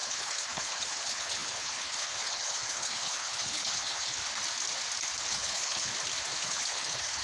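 Steady rain falling: an even hiss with scattered faint drop ticks, which cuts off suddenly near the end.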